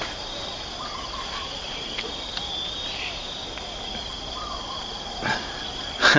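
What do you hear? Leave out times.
Insects, crickets or cicadas, droning in one steady high-pitched tone, with a few faint distant bird calls.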